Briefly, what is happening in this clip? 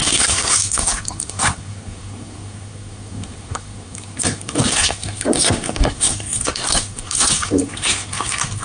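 Hands squeezing and kneading slime packed with foam beads, giving a dense crackling and popping of the beads.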